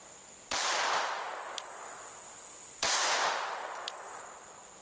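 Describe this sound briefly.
Armi Galesi .32 ACP blowback pocket pistol firing Prvi Partizan 71-grain FMJ rounds.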